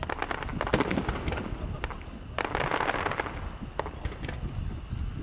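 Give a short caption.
Aerial fireworks shells bursting.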